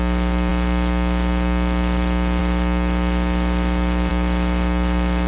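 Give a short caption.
Steady electrical mains hum and buzz in the audio feed, a low drone with a stack of overtones that never changes. No ring or crowd sounds stand out.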